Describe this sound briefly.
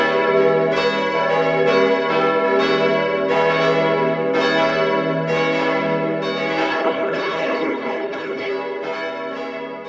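Church bells of the Peter und Paulskirche in Mössingen ringing together, with a dense run of overlapping strokes and long ringing tones.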